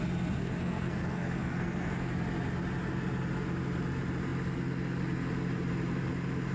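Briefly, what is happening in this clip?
ULPower UL350iSA 130 hp flat-four aircraft engine and propeller running at steady cruise power in flight, a loud, even drone heard from inside the cockpit.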